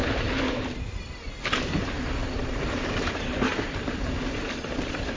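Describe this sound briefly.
A mountain bike's knobby tyres rolling fast over a dirt jump trail, with wind buffeting the helmet camera's microphone.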